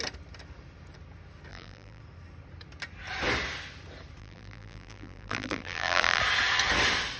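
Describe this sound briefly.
Socket ratchet clicking in short bursts, five in all.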